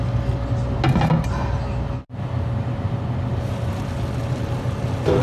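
Bopis simmering in a stainless steel pan: a steady sizzle over a low hum, with a brief knock about a second in and a momentary dropout a little past two seconds.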